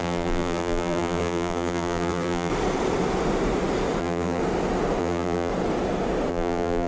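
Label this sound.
subway train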